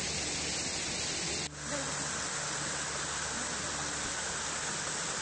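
Steady rush of a small waterfall and stream, water spilling over rock ledges. It cuts out for an instant about one and a half seconds in, then resumes.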